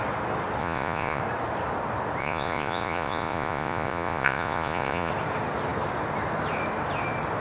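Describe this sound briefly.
Wild turkey calling.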